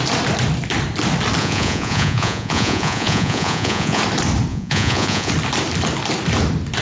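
Many dancers' shoes, heels among them, stepping, stamping and tapping on a studio floor, the footfalls of the group overlapping in a busy rhythm.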